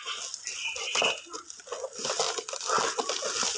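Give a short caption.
Plastic wrapping crackling and rustling as a knife cuts open a bubble-wrapped parcel, with clicks and scrapes throughout.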